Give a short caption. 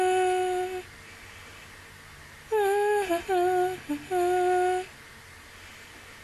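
A woman humming with her mouth closed in two short phrases.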